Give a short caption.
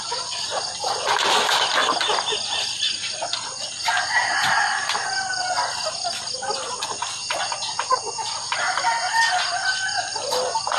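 Caged white ready-to-lay pullets clucking and calling.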